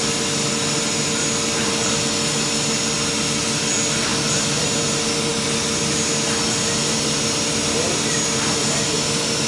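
Steady hum with a constant mid-pitched tone from a powered-up Mazak INTEGREX 200-IV multitasking CNC lathe standing idle, with one brief click near the end.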